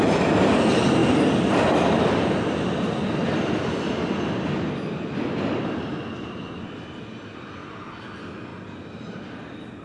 Delancey St, New York, NY, USA - Commuting during COVID-19
Delancey Street/Essex Street train station.
This station connects F, J, and M train lines with people commuting to work from Brooklyn, Queens, and Coney Island. As a result, this station tends to be very crowded, especially during rush hour. This recording captures the soundscape of the station at 6:40 am (close to rush hour) emptied of people due to the Covid-19 quarantine.
Zoom h6
New York, United States of America